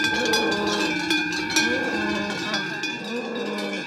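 Large cowbells on the collars of Hérens cows clanging irregularly, several bells ringing at once, fading out near the end.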